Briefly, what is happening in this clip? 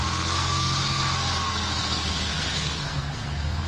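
Dense, noisy passage of a progressive rock band's home recording: a thick wash of sound over held low notes that shift pitch a few times.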